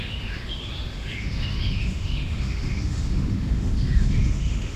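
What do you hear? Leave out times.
Small birds chirping in scattered bursts of short high twitters over a steady low rumble of background noise.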